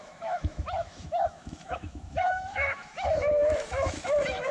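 Rabbit hounds baying: a run of short yelps, then a long drawn-out bawl that slowly falls in pitch through the second half. It is the voice of hounds giving tongue on a rabbit's scent.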